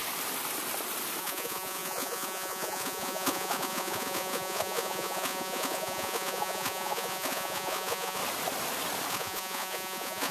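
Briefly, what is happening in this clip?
Muddy floodwater rushing down a stony track, a steady loud rush of churning water.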